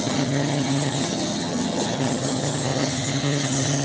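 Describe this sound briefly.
Zetor 16145 pulling tractor's diesel engine running flat out under load on the sled, its steady note wavering up and down as the engine speed fluctuates.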